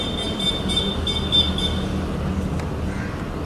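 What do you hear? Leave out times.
Steady low background rumble with a faint hum.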